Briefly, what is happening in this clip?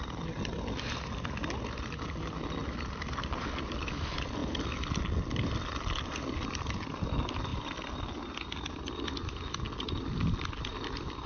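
Stone hand mill (chakki) grinding black gram: the upper stone is turned round on the lower one, giving a continuous gritty stone-on-stone grinding whose loudness swells and eases.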